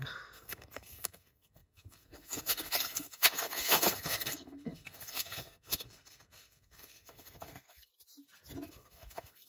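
Foil Pokémon booster pack wrapper crinkling and being torn open: dense crackling for a couple of seconds, loudest about three and a half seconds in, followed by fainter rustling. A short laugh at the start.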